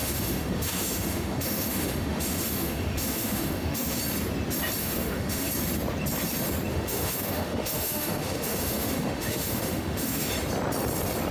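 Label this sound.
freight train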